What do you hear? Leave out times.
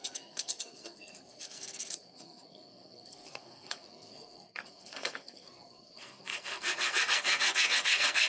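Hand sanding of a small piece of wood with sandpaper.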